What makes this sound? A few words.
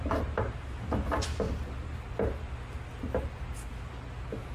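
axle shaft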